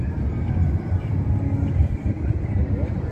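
Street traffic ambience: a steady low rumble of cars on a wide city boulevard.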